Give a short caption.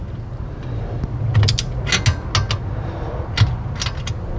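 Torque wrench ratcheting in irregular runs of sharp clicks with metallic clinks as steel jam nuts are tightened down to 45 foot-pounds, over a steady low hum.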